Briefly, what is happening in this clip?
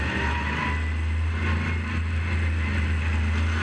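Onboard sound of a racing modified's carbureted engine running hard at speed, its pitch rising on the straights and falling as it lifts for the corners, over and over.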